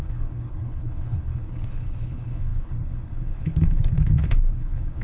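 Scattered clicks of a computer mouse and keyboard, heard over a steady low hum. There is one click about two seconds in, a quick run of several clicks around four seconds in, and one more near the end.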